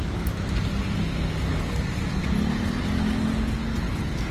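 Steady city street traffic noise: a continuous rumble of car engines, with an engine hum that rises slightly about halfway through.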